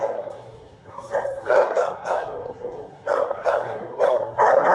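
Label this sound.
dog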